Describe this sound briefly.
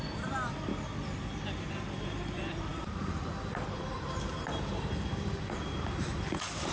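Outdoor cricket-ground ambience with faint crowd chatter and a few sharp knocks.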